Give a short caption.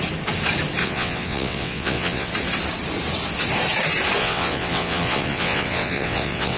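Loaded freight wagons rolling past at speed: a loud, steady rush and rumble of steel wheels on the rails.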